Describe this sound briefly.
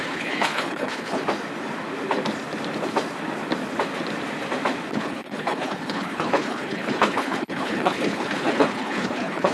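Running sound of a KiHa 47 diesel railcar with its original DMF15HSA engine, heard from on board: a steady rolling rumble with wheels clacking over rail joints.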